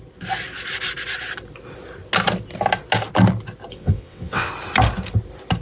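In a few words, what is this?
ink pad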